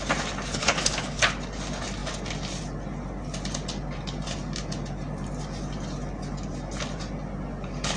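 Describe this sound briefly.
Paper pattern being handled on a table.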